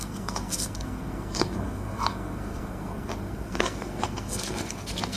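Mouth sounds of chewing raw green pepper: crisp, irregular crunches in small clusters as it is bitten and chewed.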